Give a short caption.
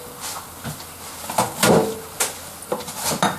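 Water dripping and trickling from a plastic bottle into a small metal measuring cup, with a few sharp knocks of the cup and bottle being handled on the counter.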